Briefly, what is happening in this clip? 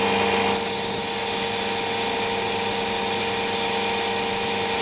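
Plasma cutter cutting through the steel side plates of a loader bucket.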